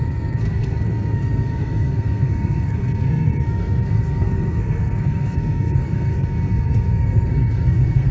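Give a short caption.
MD-88's twin Pratt & Whitney JT8D engines at taxi power, heard inside the cabin.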